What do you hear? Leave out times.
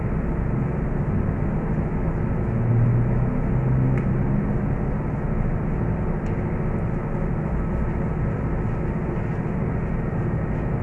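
Steady low hum and rumble of machine-like background noise, with a few faint ticks.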